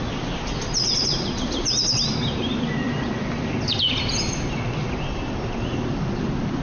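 Outdoor background noise with small birds chirping: two quick runs of high chirps about a half to one and a half seconds in, and one more short call about three and a half seconds in.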